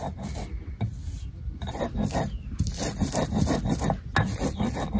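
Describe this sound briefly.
Repeated rasping, scraping strokes in short runs broken by brief pauses, with a few sharp knocks in between.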